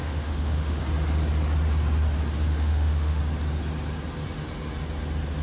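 A 6.0L gas V8 in a 2015 Chevy Silverado 3500 idling steadily, a low even hum.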